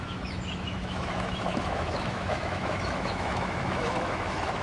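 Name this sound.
otter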